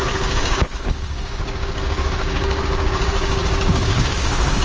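Freshly rebuilt Honda Activa scooter's single-cylinder four-stroke engine idling steadily.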